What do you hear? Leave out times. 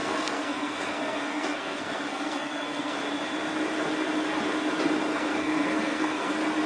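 Curry roux factory machinery running steadily with a low hum and a liquid-like churn.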